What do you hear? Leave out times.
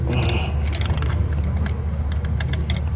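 Metallic clicking and rattling of a rust-stuck transmission range sensor (neutral safety switch) being wiggled up and down and pressed by hand to work it loose.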